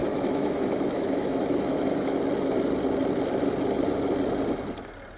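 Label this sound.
washing machine motor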